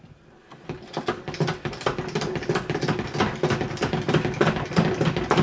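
Pump-action plastic salad spinner being pumped, its basket spinning up with rapid clicking and a steady whirring hum that grow louder after about a second, as it spins water out of a wet knitted wool blank.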